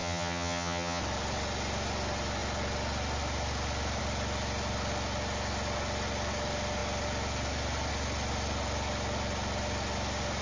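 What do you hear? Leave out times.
Small single-cylinder petrol engine fitted with an LPG converter kit, running steadily as it drives a mini rice huller, mixed with the huller's steady whirring as rice passes through.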